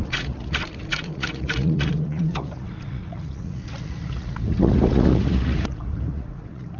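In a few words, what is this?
wind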